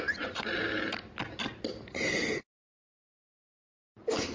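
Voice-message playback from a phone: irregular rustling noise with a few sharp clicks, which cuts off to dead silence about two and a half seconds in as the message ends. Near the end a loud sudden burst starts as the next voice message begins.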